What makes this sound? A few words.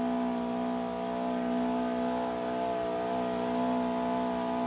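car engine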